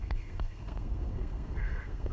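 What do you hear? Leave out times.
Scattered short bird calls, chirps and a brief caw, with a few sharp clicks over a low steady hum from the old soundtrack.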